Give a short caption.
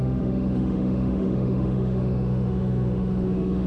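Cessna 210K Centurion's six-cylinder engine and propeller droning steadily at climb power just after takeoff.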